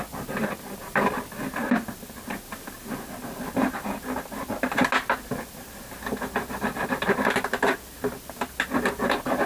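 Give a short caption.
A large plastic water bottle being cut open to make a bowl: irregular scratching and crinkling of the thin plastic.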